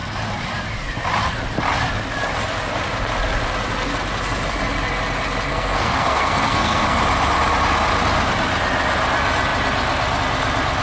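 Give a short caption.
Ural army truck with a box body driving past on a snowy road.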